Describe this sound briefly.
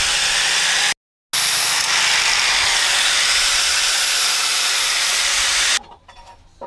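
Electric angle grinder with an abrasive disc grinding the face of a steel axe head: a steady hiss over a constant motor whine.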